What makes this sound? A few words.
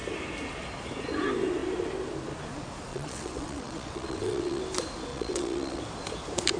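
pigeon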